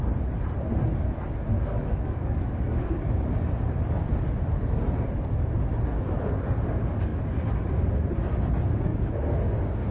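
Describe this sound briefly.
Freight train of covered hopper cars rolling across a steel truss bridge: a steady rumble of wheels on rail and railcars passing.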